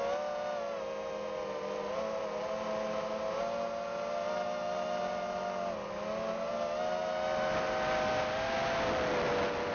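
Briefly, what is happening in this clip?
Armattan Rooster 6-inch FPV quadcopter's 2300 KV brushless motors and propellers whining, heard from the onboard camera, the pitch rising and falling with throttle.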